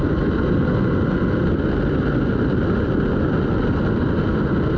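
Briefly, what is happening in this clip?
Racing motorcycle engines running hard under a steady, dense rush of noise.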